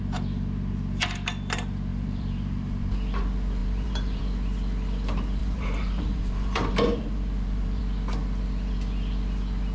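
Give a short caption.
A few sharp metallic clinks and knocks from hand tools and boots on a stripped truck's steel chassis and transmission.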